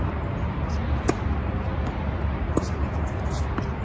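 Tennis ball being hit in a rally: a sharp pop about a second in, then two fainter pops about a second apart, over a steady low outdoor background.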